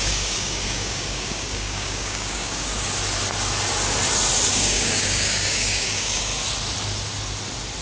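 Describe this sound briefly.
Steady hiss of traffic and rain on a wet street, tyres swishing on the wet road.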